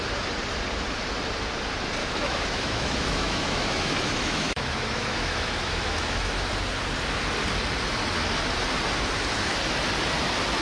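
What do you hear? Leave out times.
Steady city street traffic noise with vehicle engines running, changing abruptly a few times.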